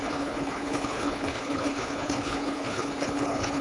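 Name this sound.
electric mixer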